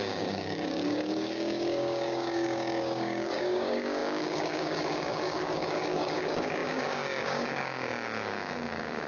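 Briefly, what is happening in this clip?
Car engines revving hard, their pitch sweeping up and down again and again, as the cars shoot flames from their exhausts.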